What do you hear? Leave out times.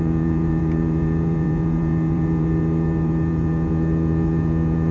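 Airbus A320's turbofan engines at climb power, heard from inside the passenger cabin: a loud, steady drone with several humming tones over a low rumble.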